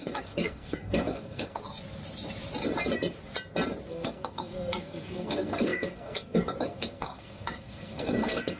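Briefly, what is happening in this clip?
Noodles and vegetables sizzling in a hot wok while they are stir-fried, with a metal ladle scraping and clanking against the wok many times over.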